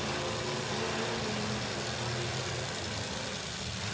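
Engines of demolition-derby pickup trucks running hard in the arena, their pitch shifting as they rev, over a steady wash of noise.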